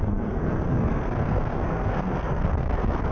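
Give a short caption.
Loud, steady wind buffeting on the microphone of a camera carried on a moving bicycle, a rushing roar that runs on without a break.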